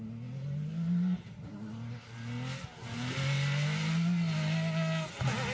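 Off-road rally buggy engine revving hard as it accelerates past, its pitch climbing and dropping back at each gear change, several times over. The rush of tyres on dirt grows louder in the second half.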